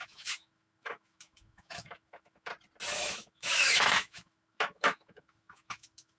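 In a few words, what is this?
cordless drill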